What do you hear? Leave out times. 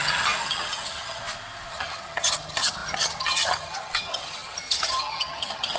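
Food sizzling in a hot pan while a metal utensil stirs and scrapes it, with many sharp metallic clinks against the pan.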